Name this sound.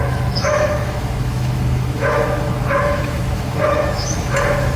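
dog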